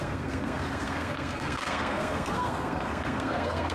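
Ice hockey game heard from the stands: skates on the ice and faint distant voices, with one sharp clack about two seconds in.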